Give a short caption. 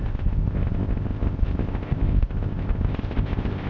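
Wind buffeting the microphone aboard a moving fishing boat: a loud, steady rushing, with the boat's engine humming low beneath it.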